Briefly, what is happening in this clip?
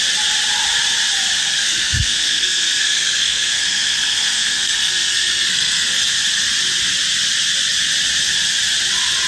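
Steady high-pitched chorus of insects, even throughout.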